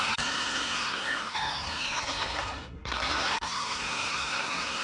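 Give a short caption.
Electric drill boring a hole through a steel chair frame, in two runs with a short stop between.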